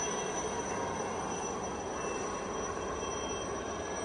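Formation of military helicopters flying overhead: a loud, steady rush of rotor and engine noise with a thin, steady high whine.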